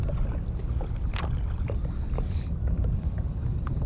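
Steady low wind rumble on the microphone aboard an open fishing boat, with scattered light clicks and taps and one sharper click about one and a half seconds in.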